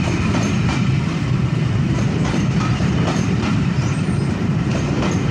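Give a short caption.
A train of loco-hauled passenger coaches rolling past, its wheels clicking rapidly over the rail joints above a steady low rumble.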